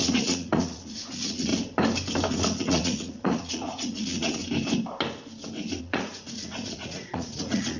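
Stone pestle (ulekan) crushing and grinding bird's eye chillies and garlic in a stone mortar (cobek) for sambal: stone scraping on stone, with a sharp knock about every second as the pestle comes down.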